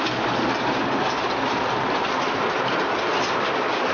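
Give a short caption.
Stainless-steel french fry processing line running: electric motors and mesh-belt conveyors make a loud, steady mechanical clatter sprinkled with small clicks.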